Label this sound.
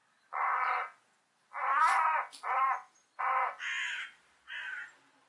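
crow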